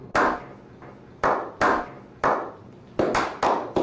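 A slow clap by a small group of men: single claps about a second apart, each trailing off in echo, then coming faster near the end.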